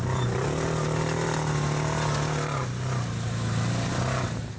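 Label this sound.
UTV engine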